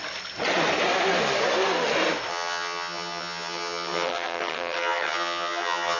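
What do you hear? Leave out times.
Vector SR80 RC speedboat's brushless electric motor and propeller whining under throttle as the boat runs at speed.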